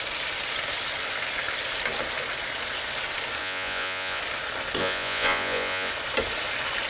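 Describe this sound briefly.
Steaks frying in olive oil in a nonstick skillet, sizzling steadily as tomato sauce is ladled over them, with a ladle knocking and scraping against the pan and the pot now and then.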